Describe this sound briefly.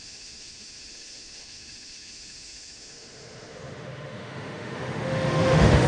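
Film sound-design whooshes.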